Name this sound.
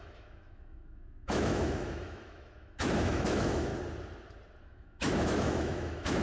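pistol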